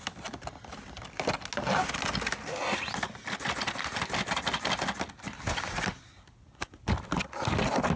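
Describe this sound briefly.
A cardboard toy box and its plastic packaging being handled and worked open by hand: scattered scrapes, rustles and small clicks.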